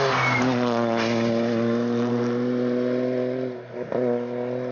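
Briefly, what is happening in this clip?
Toyota GR Yaris rally car's engine held at high revs as it comes through a corner and pulls away.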